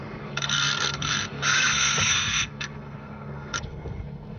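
Conventional fishing reel's clicker ratcheting in two fast buzzing runs as a hooked fish pulls line off, then stopping about three seconds in.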